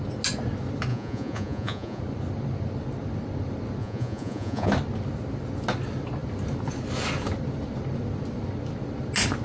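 Metal clicks and knocks of a T-handle wrench loosening the cylinder nuts on a seized Husqvarna 55 chainsaw. Two sharp loud cracks, about four and a half seconds in and again near the end, are nuts breaking loose, with a short scrape in between.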